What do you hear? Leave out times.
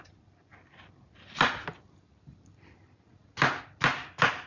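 Chef's knife chopping peeled cantaloupe flesh into cubes on a wooden cutting board. One knock comes first.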